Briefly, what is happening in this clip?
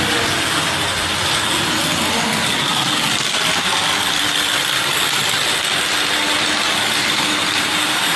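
Toy train running around its track on a train-board layout, a steady running noise with a few faint ticks.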